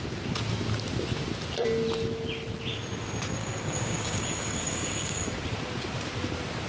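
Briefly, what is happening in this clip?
Outdoor ambience.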